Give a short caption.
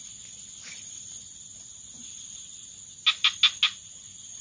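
Steady, high-pitched insect chorus.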